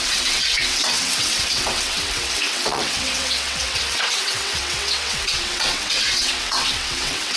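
Green onion and ginger sizzling in melting pork back fat in a wok over medium heat, stirred with a metal ladle that scrapes and clinks against the wok many times.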